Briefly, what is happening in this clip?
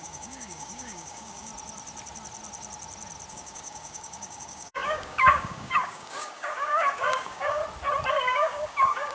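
Crickets chirping in a fast, steady pulse.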